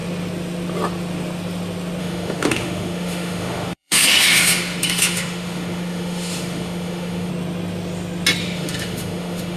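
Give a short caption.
Light metallic clinks and taps as an aluminium foil sample dish is handled with tweezers and set onto the stainless-steel weighing pan of a moisture analyzer.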